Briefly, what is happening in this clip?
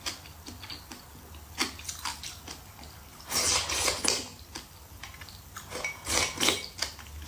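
Close-up eating sounds: chopsticks clicking against a ceramic bowl and crunching of pickled cucumber skin, in many short sharp clicks, with a few longer slurps of thin rice porridge drunk from the bowl's rim.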